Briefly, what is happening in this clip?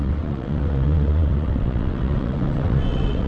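Motorcycle riding in city traffic: steady engine, road and wind noise.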